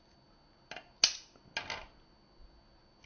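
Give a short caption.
Skin-on pork belly popping on a hot grill pan: a few sharp cracks.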